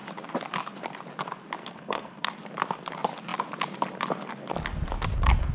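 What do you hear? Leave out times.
Haflinger horses walking, their hooves clip-clopping in an even rhythm.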